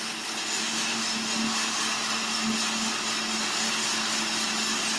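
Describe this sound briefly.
Coffee-Tech FZ-94 lab coffee roaster running steadily mid-roast, its fan and drum giving an even hiss-like noise.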